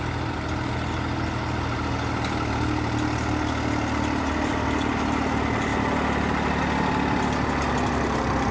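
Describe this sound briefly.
Massey Ferguson 1035 tractor's diesel engine running steadily under load as it pulls a loaded trolley, growing louder as it draws near.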